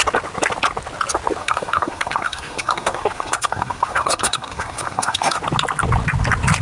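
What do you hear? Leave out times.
Sped-up, close-miked mouth sounds of a person eating soft, saucy palak paneer: rapid, pitched-up wet chewing, squelching and lip-smacking clicks.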